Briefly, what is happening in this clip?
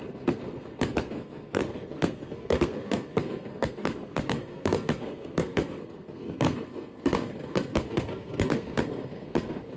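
Professional fireworks display: a dense, continuous barrage of aerial shells and cakes.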